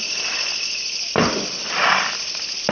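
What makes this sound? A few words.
fireworks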